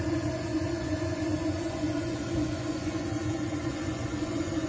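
Small locomotive's engine idling, a constant steady hum with no change in speed.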